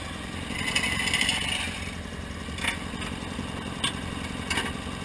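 Garden tractor engine running steadily, with a scraping noise that swells for about a second near the start and a few sharp clicks or knocks later on.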